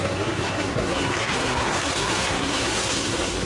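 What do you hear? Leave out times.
Kobelco excavator's diesel engine running while its demolition grapple tears into a building.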